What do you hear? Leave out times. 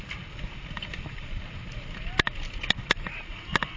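Mountain bike ridden fast over a dirt trail, heard from a camera fixed to the bike: a steady rumble of tyres and wind with frequent, irregular sharp rattles and knocks as the bike jolts over bumps.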